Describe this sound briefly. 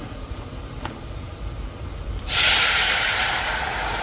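Boiling water poured from a kettle into a hot pot.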